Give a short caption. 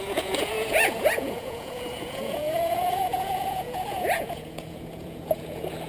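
Small RC boat with a Leo 2845 3540 kV brushless motor on a 2S pack turning a 32 mm two-blade aluminium prop, running fast over the water.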